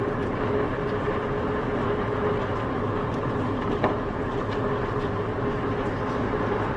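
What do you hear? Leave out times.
A bicycle rolling along paved road, heard from a camera on the ride.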